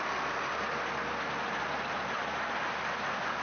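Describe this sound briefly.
Ford 8210 tractor's six-cylinder diesel running steadily under load while its rear PZ CM 270 drum mower cuts grass, the spinning drums giving a steady rushing whir as the tractor drives past close by.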